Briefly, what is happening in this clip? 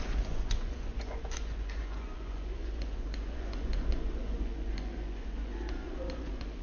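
Scattered clicks of a computer mouse and keyboard: middle-button presses, scroll-wheel ticks and the Shift key.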